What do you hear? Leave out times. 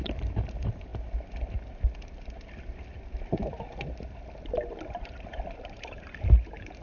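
Muffled water sloshing and gurgling heard through a submerged camera, with occasional low thumps and swishes as the camera moves through the water.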